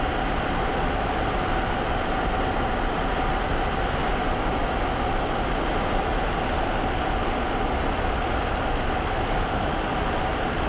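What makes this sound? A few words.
car engine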